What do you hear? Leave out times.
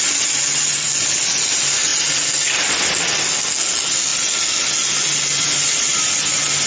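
Robotic MIG welding arc, wire-fed, running a long continuous seam on heavy steel: a steady hiss and crackle with a low hum underneath.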